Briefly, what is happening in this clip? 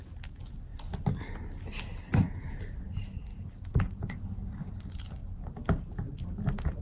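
A silicone spatula working thick shea butter cream in a stainless steel bowl.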